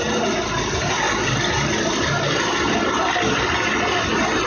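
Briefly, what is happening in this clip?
Steady, noisy outdoor street ambience with a low rumble underneath.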